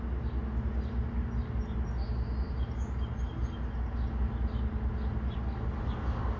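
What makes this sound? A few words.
train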